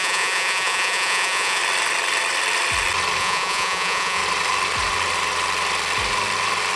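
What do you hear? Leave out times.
Small four-cylinder V-type model Stirling engine running steadily at about 1,400 rpm, its pistons and flywheel giving an even, fast mechanical running sound.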